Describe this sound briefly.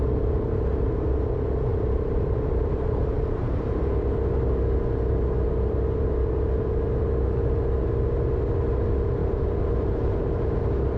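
Jeep Renegade driving steadily.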